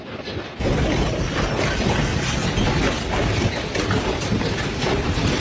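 Loud, continuous rumbling and rattling that starts suddenly about half a second in: a room and its contents shaking during a strong earthquake.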